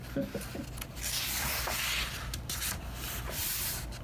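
A picture book's paper page being turned and slid flat by hand: soft rustling and rubbing of paper, in two stretches, with a couple of faint taps.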